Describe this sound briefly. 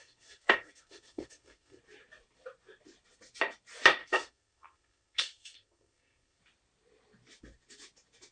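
A few sharp taps and scrapes of paint-brush work.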